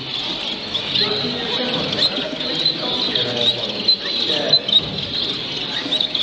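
Many caged zebra finches and Bengalese finches calling with short, high chirps, over a murmur of people talking.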